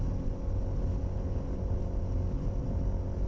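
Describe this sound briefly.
Kawasaki Ninja sport bike engine running at highway cruising speed, with wind noise.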